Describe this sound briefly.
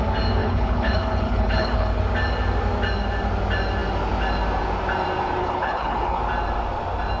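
An Amtrak F59PHI diesel locomotive and its passenger cars approach and pass at track speed: the engine and the wheels on the rails make a deep rumble.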